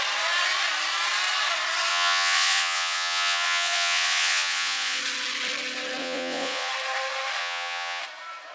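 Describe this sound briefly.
Two drag-racing cars, a rotary-engined Toyota Starlet and a piston-engined rival, revving hard at the starting line with the pitch rising and falling.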